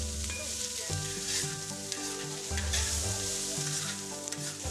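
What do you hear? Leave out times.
Fried rice being stir-fried in a large wok: hot oil sizzling while a metal ladle scrapes and turns the rice and chopped chilli and green onion.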